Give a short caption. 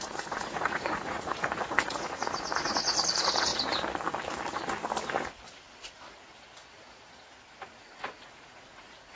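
Birds chirping faintly.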